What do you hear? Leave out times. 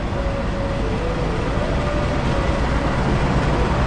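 CC 206 diesel-electric locomotive hauling a passenger train into a station platform, a steady low rumble that grows gradually louder as the locomotive approaches and passes.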